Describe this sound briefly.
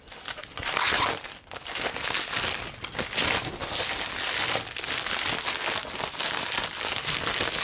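Wrapping being torn and crumpled off new wooden chopping boards.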